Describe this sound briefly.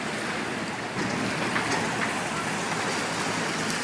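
Rhine passenger ship MS Loreley manoeuvring close by: a steady rush of water churned by its propellers, with a faint low hum beneath.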